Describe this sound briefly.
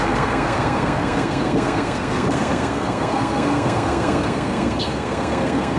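A diesel railcar, the former Sanriku Railway 36-type, passes close with its engine running.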